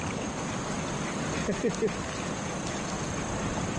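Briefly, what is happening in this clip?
Steady rush of shallow river water flowing over stones.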